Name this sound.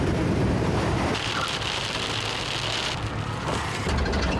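rain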